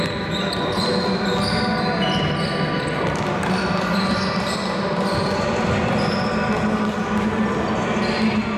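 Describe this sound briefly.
A basketball bouncing and sneakers squeaking on a hardwood gym floor during a game, with short high squeaks throughout.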